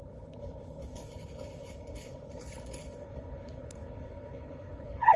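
A dog gives one short, high yelp that drops in pitch near the end, over a steady low hum.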